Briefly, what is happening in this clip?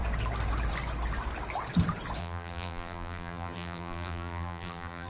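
Water trickling and splashing into a shrine's water basin (chōzuya) from its spouts, over a low rumble.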